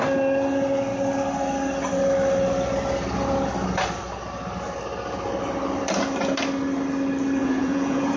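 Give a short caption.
Skid steer loader's engine running steadily close by, with several sharp knocks over it.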